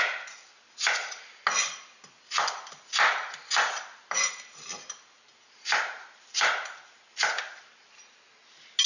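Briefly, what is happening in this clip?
Chef's knife slicing a raw carrot lengthwise into sticks on a wooden cutting board.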